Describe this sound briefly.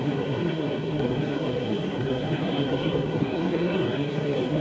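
Empty Norfolk Southern coal hopper cars rolling past at a road crossing, heard from inside a stopped car.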